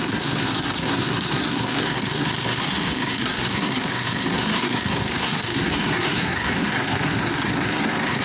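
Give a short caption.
Single-cylinder diesel engine running steadily under load, belt-driving a branch chopper whose rotor whirs as branches are fed in and shredded.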